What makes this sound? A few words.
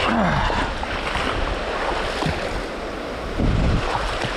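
water splashing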